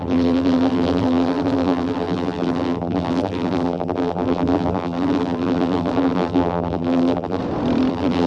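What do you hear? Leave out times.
Dirt bike engine running under part throttle while climbing a dirt trail, its note wavering as the throttle opens and closes.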